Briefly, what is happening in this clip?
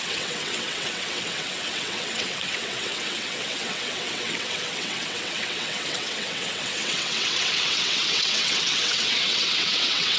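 Heavy rain pouring steadily onto wet paving.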